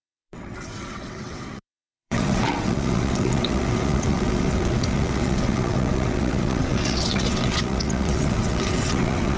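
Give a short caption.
Chopped onion and whole spices sizzling in hot oil in an aluminium pressure cooker, with a slotted spoon stirring and knocking against the pot now and then.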